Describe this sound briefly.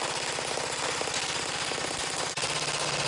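Airsoft rifle firing continuous full-auto, a rapid steady rattle of shots with BBs hitting cardboard targets backed by plywood.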